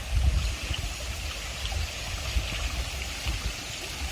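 Flowing river water, a steady rushing, with an uneven low rumbling beneath it.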